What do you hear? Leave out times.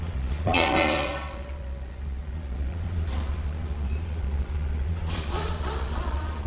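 A 2012 Ford F-150's 5.0-litre V8 idling steadily.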